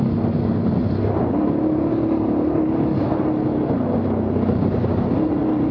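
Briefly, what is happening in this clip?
Dual-sport motorcycle engine running under way on a dirt trail, its pitch stepping up and down with throttle and gear changes.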